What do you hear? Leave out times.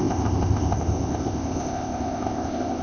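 Tigercat M726E forestry mulcher's diesel engine running steadily.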